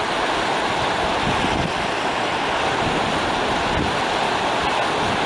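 Shallow mountain stream rushing and babbling over stones: a steady, even water noise.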